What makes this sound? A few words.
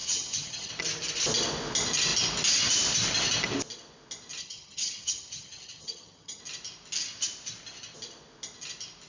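clicks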